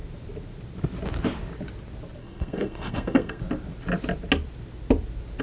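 Light, irregular clicks, taps and scrapes of fingers handling a small circuit board, feeling its board-to-board connector into place on a camera mainboard.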